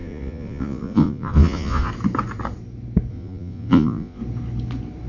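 A fork stirring batter in a plastic bowl: several short knocks and clicks with a brief scrape, over a faint steady low hum.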